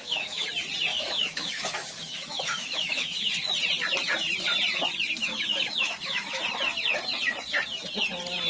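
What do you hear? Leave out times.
Young kampung chickens peeping continuously, a dense stream of many short, falling chirps overlapping one another.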